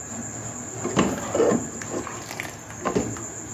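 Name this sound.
slotted spoon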